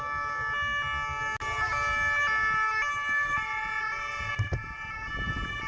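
Police motorcycle sirens sounding, several pitches together that step back and forth, over a steady low engine and wind rumble.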